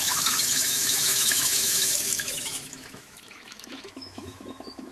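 Kitchen tap running into a stainless-steel sink, a steady rushing hiss that dies away about two and a half seconds in. After it come quieter, irregular scrubbing strokes of a toothbrush on teeth.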